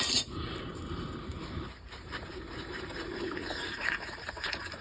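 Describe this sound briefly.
A stirring rod scraping round a resin mixing cup as fine glitter is stirred into epoxy resin. A faint, steady scraping.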